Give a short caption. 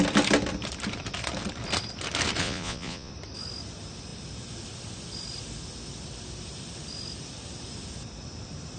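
Baby potatoes tumbling out of a bag into a stainless-steel colander.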